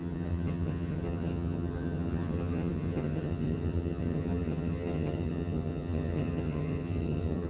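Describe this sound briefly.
Amtrak Superliner bi-level passenger cars rolling past close by: a steady rumble of steel wheels on rail with occasional clicks.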